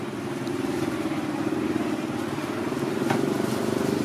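A small engine running steadily with a fast, even throb, growing louder over the few seconds.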